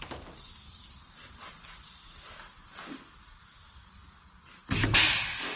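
An air-powered rivet gun hisses loudly for about a second, about four and a half seconds in, as it pulls and sets a rivet in a sheet-metal fender patch panel. A few light clicks come before it, near the start.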